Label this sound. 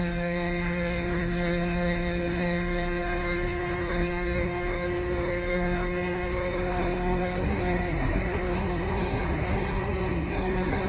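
model airplane engine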